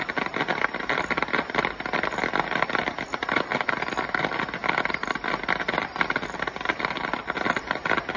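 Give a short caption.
Fireworks barrage with many shells bursting in quick succession: a dense, continuous crackle of pops and bangs.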